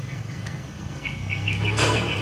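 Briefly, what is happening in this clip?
Die-cast toy cars clicking and clattering against each other as they are handled.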